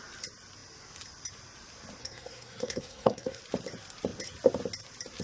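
Boiled chana dal being pounded and ground in a stone mortar with a heavy stone pestle: a run of irregular dull knocks, several a second, with a light metallic clinking from the bangles at each stroke.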